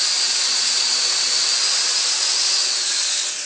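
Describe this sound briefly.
Toy quadcopter's small motors and propellers spinning up abruptly and running as a steady, high-pitched whine.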